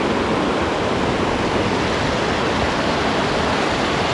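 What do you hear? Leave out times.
Steady rushing of a fast mountain river, the Shumak: an even, unbroken roar of water.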